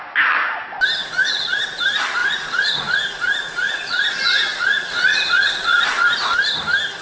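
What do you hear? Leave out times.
Wild animal calls.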